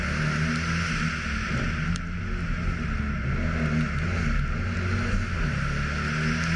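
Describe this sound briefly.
Audi Quattro Group B rally car's turbocharged five-cylinder engine heard from an onboard camera, running hard under acceleration with its pitch stepping up and down as it is driven and shifted through gears.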